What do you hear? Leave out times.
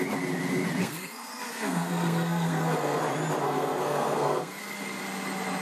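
JTC OmniBlend V high-power blender running on a packed jar of wheatgrass, celery, silver beet, frozen banana and kiwifruit.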